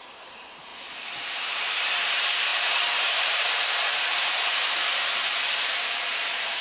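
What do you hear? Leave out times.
Steam locomotive 6023 King Edward II, a GWR King class, standing with steam hissing out of it loudly.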